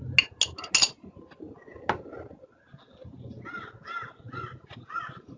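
Brake pads with metal backing plates clicking against each other in the hand: four sharp clicks about half a second in, then one more about one and a half seconds in. Then a bird calls four times in quick succession.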